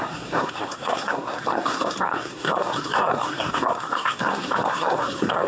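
Water from a hot water tank being drained, running out of the end of a garden hose into a bathroom basin's plughole and splashing unevenly.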